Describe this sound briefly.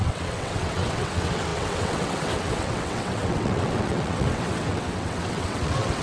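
Sea surf washing and breaking against a rocky shore, a steady rushing wash of waves.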